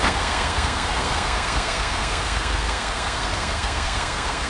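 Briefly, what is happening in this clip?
Steady hiss of rain.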